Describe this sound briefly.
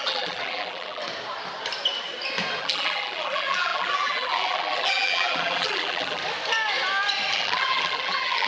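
A basketball being dribbled on a hardwood gym floor during live play, with spectators' shouting and chatter echoing in the gymnasium.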